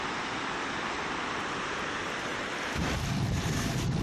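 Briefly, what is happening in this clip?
Steady rushing of a mountain torrent and waterfall in the gorge below.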